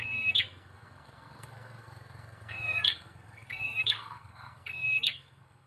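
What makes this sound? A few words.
prinia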